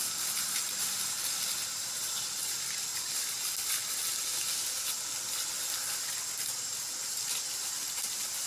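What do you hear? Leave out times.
Dry leaf litter rustling and crackling under scrambling macaques over a faint steady hiss.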